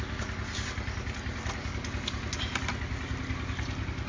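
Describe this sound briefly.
Steady low drone of an engine running evenly, with a few faint clicks and rustles over it.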